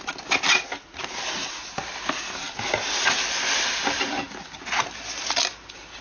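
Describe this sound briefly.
Camera box being unpacked by hand: cardboard flaps and inner box scraping and tapping, and paper rustling.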